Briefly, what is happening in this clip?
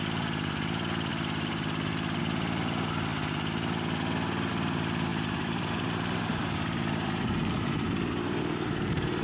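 Small engine of a Cranvel Little Digger tow-behind backhoe running steadily while its hydraulic boom digs into soil.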